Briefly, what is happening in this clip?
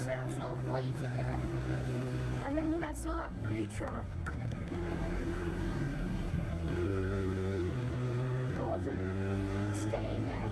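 Yamaha Raptor 700R quad's engine running steadily at riding speed.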